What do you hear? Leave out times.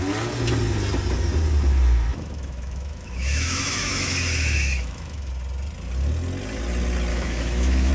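Off-road truck engine revving in repeated rising-and-falling bursts while crawling a rock obstacle, over a steady low rumble.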